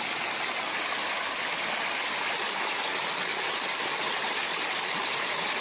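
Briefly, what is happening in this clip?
Small waterfall cascading over granite boulders: a steady rush of water.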